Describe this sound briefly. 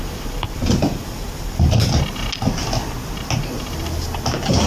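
Kitten playing on a rug: scattered light thumps, taps and rustling from its paws.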